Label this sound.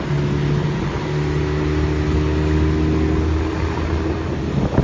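outboard motor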